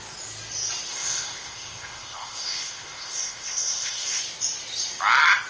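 Hill myna calling: faint high chirps, then a loud call of about half a second near the end.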